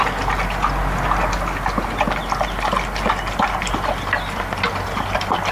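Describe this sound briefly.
Border collie–rottweiler cross eating from a stainless steel bowl: wet chewing and gulping with irregular clicks and knocks of its mouth against the metal bowl.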